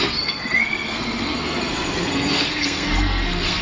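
Heavy diesel cargo truck engine working under load on an uphill climb, with a deep rumble that swells in about three seconds in as a loaded truck pulls past.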